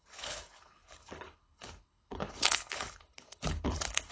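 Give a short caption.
Hands kneading and poking a thick, glossy slime made of clear slime mixed with makeup highlighter and glitter, giving a dense run of sticky clicks and squelches.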